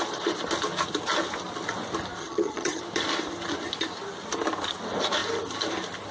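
Blended pineapple-peel pulp being pressed and worked in a plastic mesh strainer over an aluminium pot, with the juice dripping through. Faint, irregular small taps and patters.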